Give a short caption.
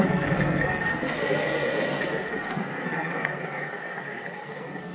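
Underwater sound picked up by a scuba diver's camera: a steady wash of water noise.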